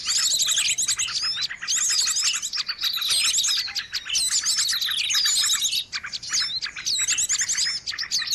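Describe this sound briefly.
Bird-lure recording of small songbirds calling over one another: a dense, continuous mix of high chirps, fast trills and quick falling whistles.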